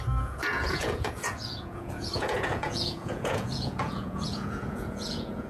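Several sharp knocks and clatters in the first second and a half, then a few short bird chirps over a faint steady hum.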